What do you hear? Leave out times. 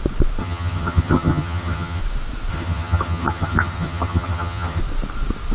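Human stomach and intestines gurgling and popping irregularly while digesting a large amount of probiotic lactic-acid-bacteria drink.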